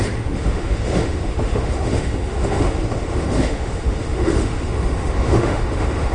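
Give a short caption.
Electric train running at speed, heard from inside the driver's cab: a steady low rumble broken by irregular knocks as the wheels pass over rail joints.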